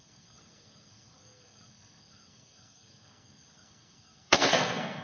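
A single shot from a .44 Uberti 1847 Walker cap-and-ball revolver loaded with birdshot over a 25-grain black-powder charge, sharp and loud, about four and a half seconds in, its echo dying away over a second or so.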